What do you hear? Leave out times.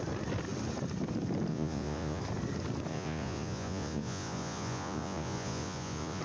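Loud, steady wind rush buffeting the microphone of a motorcycle-mounted camera at road speed, with the bike's running and road noise blended underneath.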